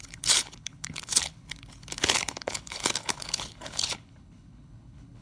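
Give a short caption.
Paper wax-pack wrapper of a 1991 Donruss baseball card pack being torn open and crinkled.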